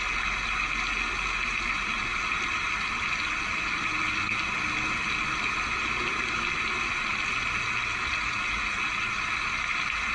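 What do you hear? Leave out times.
Steady rushing noise like running water.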